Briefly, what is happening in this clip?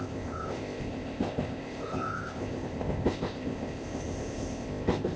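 Diesel railcar running along jointed single track, heard from the cab: a steady rumble of engine and wheels with faint rail-joint clicks and short high wheel squeals here and there.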